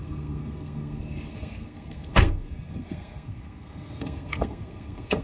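Honda Jazz tailgate being shut, a single loud thump about two and a half seconds in, followed by a couple of lighter clicks, over a low steady hum.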